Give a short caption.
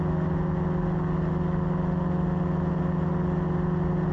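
Paramotor trike's engine and caged propeller running at steady high power as it climbs out after takeoff.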